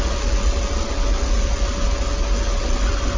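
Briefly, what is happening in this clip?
Steady low rumbling drone with a constant hum riding on it, unchanging.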